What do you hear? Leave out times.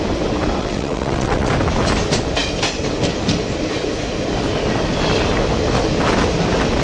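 Express train running at speed, heard from an open coach door.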